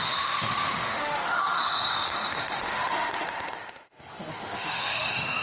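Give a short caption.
Indoor volleyball rally in an echoing gym: the ball being struck and hitting the court, players' shoes on the court, and players and spectators calling out.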